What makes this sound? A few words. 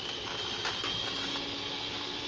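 blender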